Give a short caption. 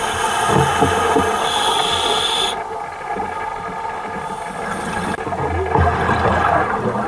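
Underwater ambience recorded by a camera moving over the sandy seabed: a steady hiss and hum.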